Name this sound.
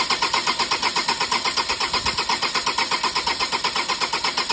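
engine cranking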